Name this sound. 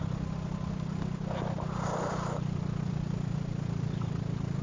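engine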